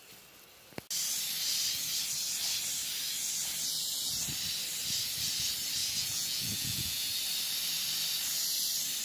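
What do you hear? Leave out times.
Garden hose spray nozzle hissing steadily as a jet of water showers onto soil and plants.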